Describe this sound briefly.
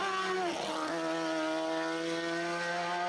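Racing car engine running hard at high revs.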